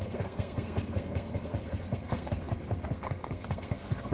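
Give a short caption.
Roper washing machine running, with a steady low motor hum.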